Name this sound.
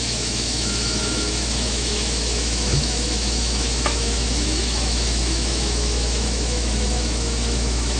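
knife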